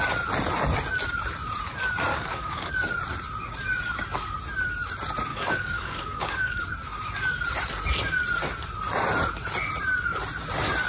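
A faint bird call, one short dipping note repeated evenly about three times every two seconds, with a few sharp snaps and rustles of jungle plants being handled and cut, the loudest snap about half a second in.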